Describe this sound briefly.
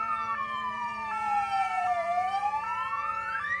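Several emergency-vehicle sirens sounding at once.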